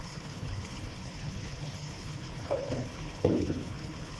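Mutton pieces sizzling steadily in hot ghee in a wok as they brown. Two short, louder sounds come about two and three seconds in.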